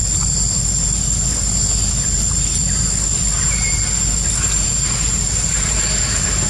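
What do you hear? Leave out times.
Steady high-pitched drone of forest insects.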